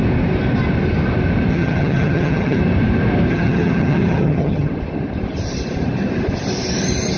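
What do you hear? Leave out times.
Berlin U-Bahn subway train running through a tunnel, heard from an open-top car: a steady rumble of wheels on rails with a constant hum.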